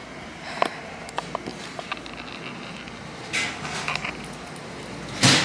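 Scattered light clicks and taps of things being handled, with a short, loud rush of noise about five seconds in.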